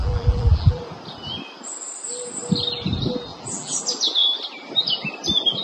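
Small birds chirping, a series of short, high calls that come thickest in the second half. A low rumble of handling or wind noise sits under the first second.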